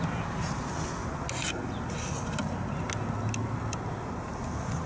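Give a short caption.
Steady outdoor background noise with a low hum, broken by a few sharp knocks or clicks.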